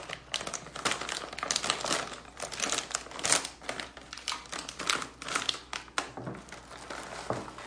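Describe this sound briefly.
A foil-lined plastic snack bag of shrimp crackers crinkling and rustling in gloved hands as it is turned over and handled. The crackling is irregular and runs almost throughout.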